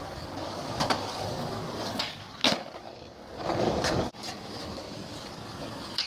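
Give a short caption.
Skateboard wheels rolling on concrete, broken by several sharp wooden clacks of the board popping and landing.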